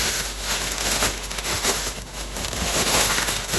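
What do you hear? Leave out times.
Brown packing paper crinkling and rustling in repeated surges as it is unwrapped by hand from a small packed item.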